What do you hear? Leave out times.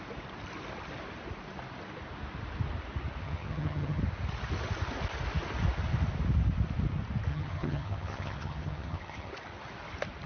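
Small waves washing in at a shoreline, with wind buffeting the microphone in swelling low rumbles.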